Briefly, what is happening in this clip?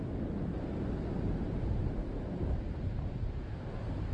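Fast river water rushing and churning into white water, with wind buffeting the microphone.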